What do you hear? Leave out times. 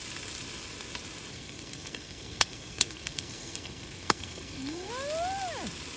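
Food frying in a pan, a steady sizzling hiss with a few sharp clicks.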